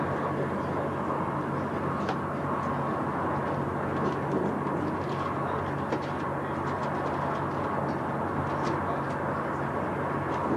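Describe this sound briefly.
Steady interior running noise of an ICE 1 (class 401) passenger car: an even rumble with a low hum, and scattered light clicks and rattles.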